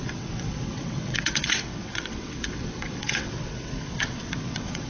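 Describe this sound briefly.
Small sharp clicks and taps as wheels are pressed onto the axles of a scale model Porsche 918 Spyder.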